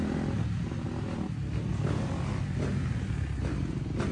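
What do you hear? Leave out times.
Engines of a group of motorcycles and scooters running and revving close by as they ride together.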